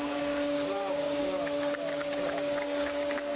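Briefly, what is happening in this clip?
Boat horn sounding a long, steady blast, the salute given as the cross is thrown into the sea at the Epiphany blessing of the waters.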